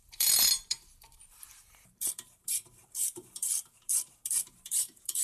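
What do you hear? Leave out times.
Ratchet wrench and metal sockets working the bolts of a car's front hub and suspension. First come two loud bursts of clicking.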